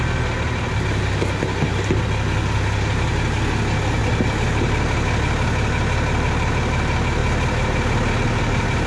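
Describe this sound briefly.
Massey Ferguson 399 tractor's diesel engine running steadily at low revs, heard close from behind.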